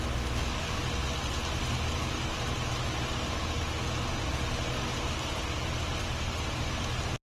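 Chicken fingers deep-frying in hot oil: a steady sizzle with a low hum underneath. The sound cuts out completely for about half a second near the end.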